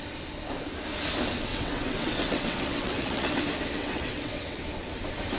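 Fast double-stack container freight train passing close by: a steady rumble and hiss of steel wheels running on the rails.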